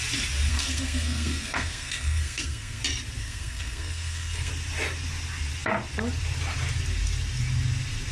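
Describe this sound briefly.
Ground pork frying in hot oil in a metal wok.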